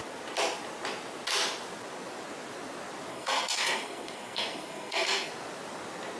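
Sharp metallic clicks and clinks of a ratchet and socket being fitted and worked on the crankshaft pulley bolt of a rebuilt 4.0-litre straight-six engine. About eight separate clinks come in two groups, each with a short ring.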